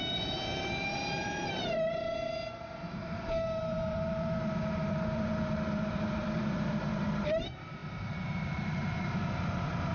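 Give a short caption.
Dodge Charger Hellcat's supercharged 6.2-litre V8 under way, heard from inside the engine bay through a Legmaker cold air intake: a strong supercharger whine over the engine's rumble.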